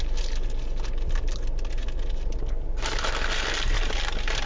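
Plastic food wrapper crinkling and rustling in the hands, loudest in a dense burst about three seconds in, over a low steady hum.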